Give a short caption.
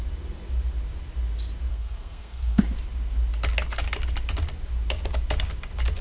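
Typing on a computer keyboard.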